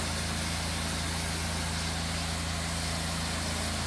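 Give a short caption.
Engine-driven high-pressure washer running steadily under load, with its water jet hissing hard from the nozzle.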